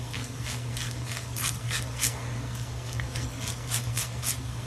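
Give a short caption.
Double-edge safety razor with a Gillette 7 O'Clock Sharp Edge blade scraping through lathered stubble on the chin and jaw: a faint series of short, scratchy strokes.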